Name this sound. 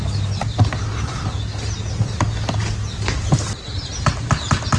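spoon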